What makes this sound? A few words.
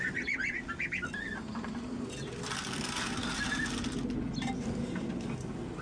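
gosling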